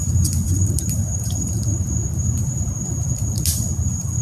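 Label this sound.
campfire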